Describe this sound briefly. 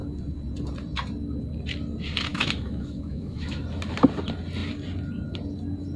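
Two puppies play-fighting.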